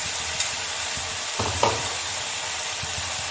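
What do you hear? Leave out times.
Ground masala paste frying in hot oil in an aluminium kadai: a steady sizzling hiss with a few sharp knocks of a metal spatula against the pan.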